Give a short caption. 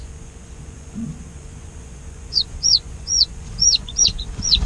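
Day-old chicks peeping.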